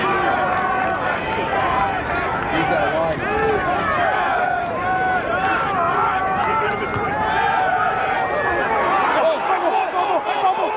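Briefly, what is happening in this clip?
Football crowd chattering: many voices talking at once in the stands, with no single voice clear.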